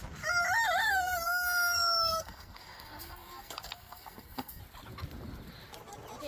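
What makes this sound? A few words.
rooster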